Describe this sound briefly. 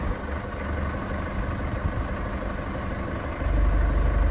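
Chevrolet Colorado ZR2 Bison's Duramax diesel engine idling steadily.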